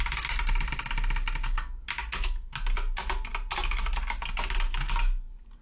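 Typing on a computer keyboard: a fast run of key clicks for about two seconds, then several shorter bursts of keystrokes, stopping shortly before the end.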